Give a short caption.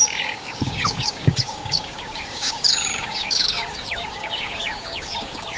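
Many small birds chirping together in a busy, overlapping chorus of quick downward-sliding calls, over a faint steady tone.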